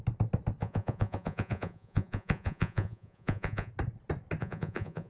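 Claw hammer striking quickly on a wooden branch held against a tree stump, about eight sharp knocks a second, in three runs with two short pauses.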